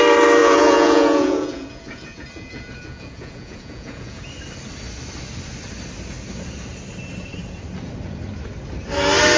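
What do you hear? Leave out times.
Steam whistle of a K-28 2-8-2 narrow-gauge steam locomotive blowing a long chime chord for most of the first two-thirds.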